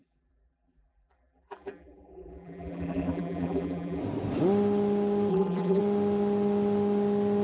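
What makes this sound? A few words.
spindle moulder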